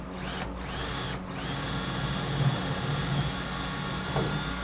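Cordless drill boring a quarter-inch hole through a hard saddlebag: a few short trigger pulses in the first second and a half, then a steady run that stops at the very end.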